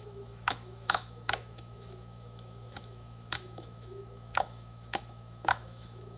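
Glossy slime being pressed and kneaded by hand, giving about ten sharp, irregular clicks and pops, over a steady low hum.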